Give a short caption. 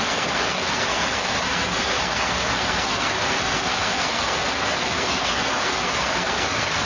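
Small waterfall cascading over rocks into a pool: a steady, even rush of water.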